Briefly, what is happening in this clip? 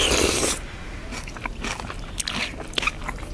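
Close-miked eating.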